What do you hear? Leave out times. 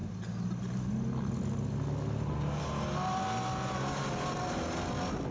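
Ford Crown Victoria Police Interceptor's V8 engine revving hard, its pitch climbing and falling in several long sweeps as the car is driven fast in circles on dirt.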